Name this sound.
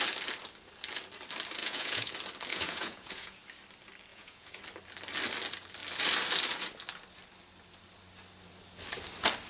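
plastic bag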